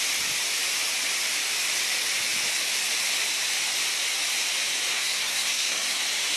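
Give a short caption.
Steady high hiss of a waterfall's rushing water, even and unchanging throughout.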